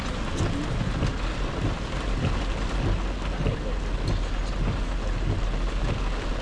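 Heavy rain falling on a car's roof and windscreen, heard from inside the cabin as a steady hiss over the low rumble of the car's engine and tyres on the wet road.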